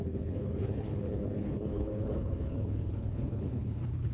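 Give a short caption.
A long procession of motorcycles riding slowly past one after another, many engines running at once, their pitch rising and falling as each bike nears and goes by, with occasional blips of the throttle.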